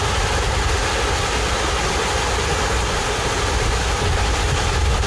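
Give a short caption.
Small waterfall pouring over a rock ledge into a stream: a steady rushing, splashing water noise.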